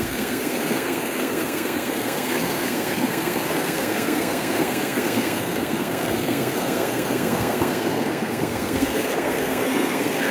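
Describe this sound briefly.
Mountain stream running over rocks.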